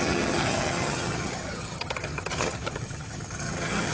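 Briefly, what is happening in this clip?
ATV engines revving hard through deep, soft snow, the pitch climbing and falling in several long surges as the quads work to keep moving.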